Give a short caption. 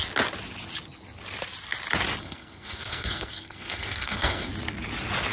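Garlic mustard leaves rustling and stems snapping as they are grabbed and pulled by hand, a string of irregular sharp snaps and crackles.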